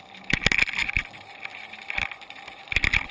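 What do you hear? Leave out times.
Muffled underwater sound heard through a GoPro Hero 2's sealed waterproof housing as it hangs on its line: irregular clusters of sharp clicks and knocks over a steady faint hum.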